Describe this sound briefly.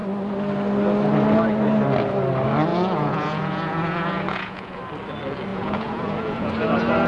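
Rally car engines revving hard through tight circuit corners, the pitch climbing and falling with each gear change and lift.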